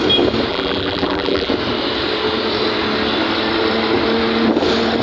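Steady road traffic noise from a busy street, with a passing vehicle's engine hum coming in about halfway through.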